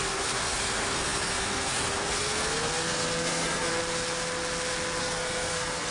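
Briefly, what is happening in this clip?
Onboard sound of an 800mm RC Corsair in flight.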